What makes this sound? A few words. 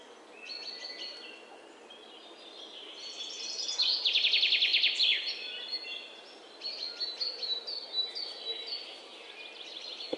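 bird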